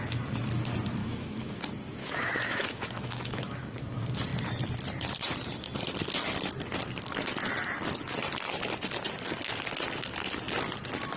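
Plastic courier mailer bag crinkling and crackling as it is handled and pulled open, quiet at first, then irregular sharp crackles that come thick and fast from about halfway in.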